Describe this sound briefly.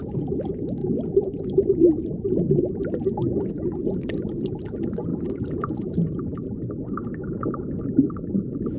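Low, steady underwater bubbling and gurgling of water, with scattered small pops and clicks.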